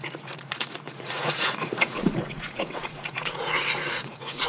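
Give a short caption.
Close-miked chewing of steamed dumpling and rice: many short mouth clicks and smacks as the food is bitten and chewed.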